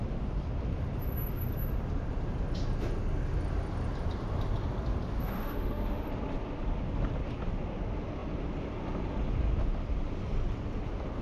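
Steady rumble of city road traffic with wind noise on the microphone.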